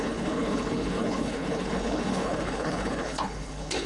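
Steady fan noise from a small smoke wind tunnel running during a flow demonstration, with two short clicks near the end.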